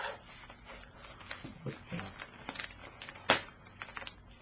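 Light handling noise: scattered soft clicks and taps with a brief rustle near the start and one sharper click about two thirds of the way through.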